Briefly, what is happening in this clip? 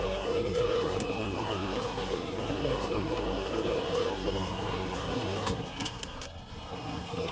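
JCB 3DX backhoe loader's diesel engine running while the machine drives, heard from inside the cab.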